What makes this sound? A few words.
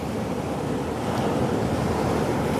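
ocean waves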